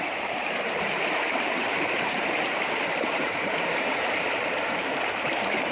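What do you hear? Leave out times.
Shallow stream rushing over and between boulders in small rapids: a steady rush of water, close up.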